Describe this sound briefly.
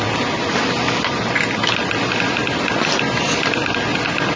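Soldering iron and solder working the header pins of a small flight-controller circuit board: faint, scattered ticks and crackles in small clusters, over a low steady background.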